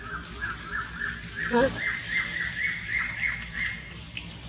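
A bird calling in a quick series of short, high chirping notes, about three to four a second, with one louder, lower call about two seconds in.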